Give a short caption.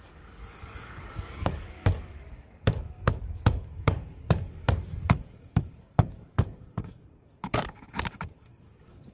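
Sharp taps on a hard surface. A few scattered strikes come first.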